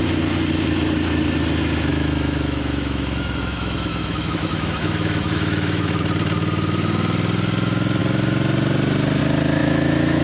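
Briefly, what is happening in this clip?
Ducati Paul Smart 1000's air-cooled L-twin engine running on the road, its pitch rising and falling with the throttle.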